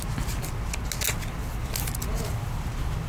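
Foil trading-card packs and cards being handled: a scatter of short, sharp clicks and crinkles, bunched together about a second and a half and one and a half seconds in, over a steady low room hum.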